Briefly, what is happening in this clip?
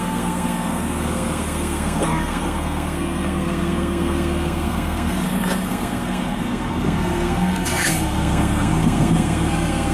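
Caterpillar 432F2 backhoe loader's four-cylinder diesel engine running as the machine drives, its engine speed shifting a few times.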